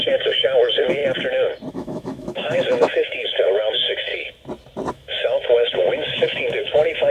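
A radio weather forecast: a voice reading the forecast, thin and narrow as through a small radio speaker, with two short pauses.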